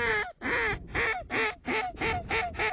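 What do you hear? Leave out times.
Waterfowl call blown by a hunter.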